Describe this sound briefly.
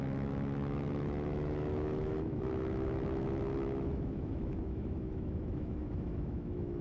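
Husqvarna Vitpilen 401's single-cylinder engine pulling under way at road speed.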